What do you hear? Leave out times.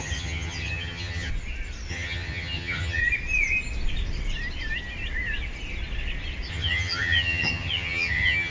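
Many small birds chirping and twittering without a break, a busy chorus of quick calls, over a low background rumble.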